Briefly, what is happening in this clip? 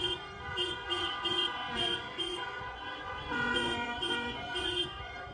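Several car horns honking in a celebration motorcade, short toots in repeated rhythmic patterns from different cars overlapping, over the low rumble of slow traffic.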